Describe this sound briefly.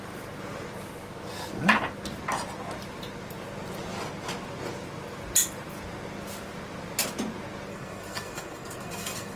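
Carving knife and meat fork knocking and scraping on a wooden cutting board as a roast duck is cut apart: a few scattered clicks and knocks.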